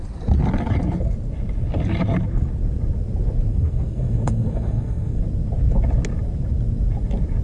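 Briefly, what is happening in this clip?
Wind rumbling steadily on the microphone, with scattered light clicks and knocks and brief rustling as gear is handled in the boat.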